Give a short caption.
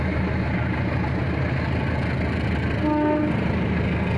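Diesel locomotive engine approaching a level crossing, its low rumble growing steadily louder.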